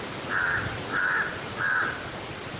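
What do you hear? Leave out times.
A crow cawing: short harsh caws in groups of two to four.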